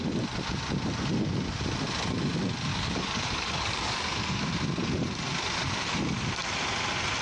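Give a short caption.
Engines running steadily: a pickup truck and the motorised disinfectant sprayer it tows, spraying mist.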